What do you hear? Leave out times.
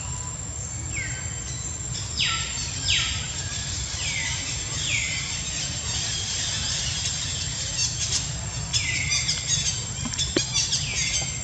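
Birds calling: short whistles that each fall in pitch, repeated in irregular runs, over a steady high-pitched insect drone and a low outdoor hum.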